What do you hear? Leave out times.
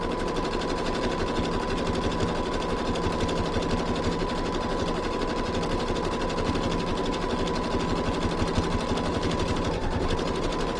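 Sewing machine running steadily, its needle stitching through a coil of fabric-covered rope being sewn into a rope bowl: a fast, even clatter of stitches over a steady tone.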